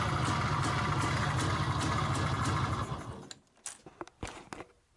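IZh Planeta 5 motorcycle's single-cylinder two-stroke engine running steadily, then shut off about three seconds in and dying away within half a second. A few sharp clicks and knocks follow.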